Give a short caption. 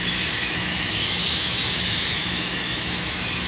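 Sound-equipped model of Union Pacific gas-turbine locomotive #18 running under load.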